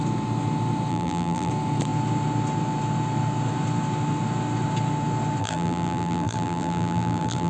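Steady low hum of a running fan with a thin, even whine over it, and a few sharp clicks as a metal spoon works in a ceramic bowl of banana fritter batter.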